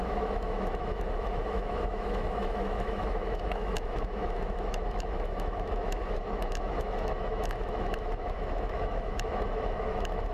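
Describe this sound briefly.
Wind rush and road vibration on a road bike's handlebar-mounted camera while riding on asphalt at speed: a loud, steady rush with a low rumble and scattered small rattling ticks.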